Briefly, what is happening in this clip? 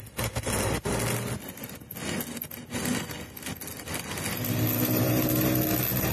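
Stick welding on a steel axle housing: the electrode's arc crackling and sputtering steadily.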